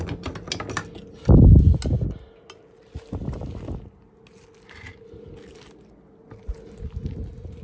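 Light clicks and clatter of kitchen utensils and dishes over a faint steady hum, with a loud low rumbling noise, under a second long, about a second in.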